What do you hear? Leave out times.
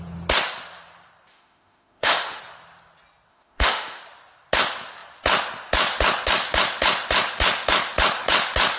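Pistol fired.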